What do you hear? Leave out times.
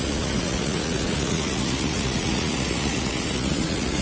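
A large waterfall pouring over a rock ledge into a gorge: a steady, unbroken rush of water.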